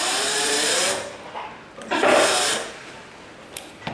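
Cordless drill-driver running in two short bursts, about a second each, driving screws to fix a wall socket. The motor's pitch rises as it speeds up in the first burst, and the second burst, a little after two seconds in, is louder.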